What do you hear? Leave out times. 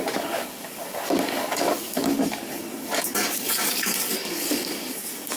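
Metal knitting needles, still in the knitted hat's stitches, clinking and rattling against each other and the tabletop as the hat is handled and laid flat: a scatter of light, irregular clicks.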